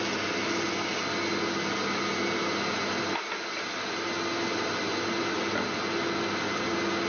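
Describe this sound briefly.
Band saw running steadily with a regular pulsing hum while its blade cuts through a plywood board.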